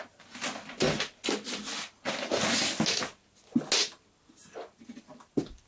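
A plastic bag rustling and crinkling in a run of short handling bursts as a stage box is pulled out of it, with one sharp click near the middle and a few faint ticks after.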